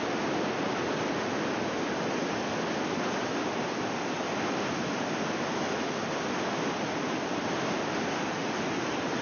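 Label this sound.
flood torrent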